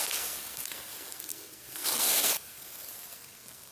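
A short rustle of handling, about two seconds in, lasting about half a second and cutting off sharply, against a faint hiss that fades over the first second.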